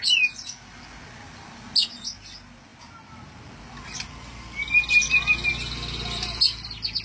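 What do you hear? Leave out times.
Kacer Thailand, a caged magpie-robin, singing loudly: varied phrases of falling whistled notes.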